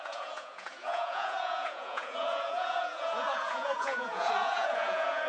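A group of men chanting and shouting together in a victory celebration huddle, many voices at once, growing louder about half a second in.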